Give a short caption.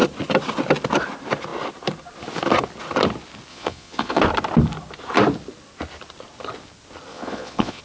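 Irregular clicks, knocks and rustling as gloved hands work the plastic interior trim panels and wiring under a car's dashboard by the footwell.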